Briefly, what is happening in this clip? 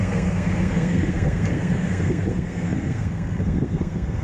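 Vehicle engine running with a steady low drone, heard from inside a moving vehicle's cab.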